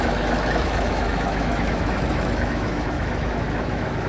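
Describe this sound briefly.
Big cam Cummins diesel in an International heavy wrecker idling steadily.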